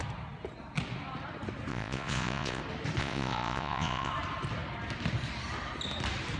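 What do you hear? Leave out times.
Balls bouncing and thudding on a gym floor in an echoing hall, about a dozen irregular impacts, with background voices.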